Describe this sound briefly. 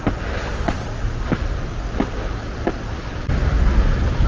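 Footsteps climbing a long flight of steps.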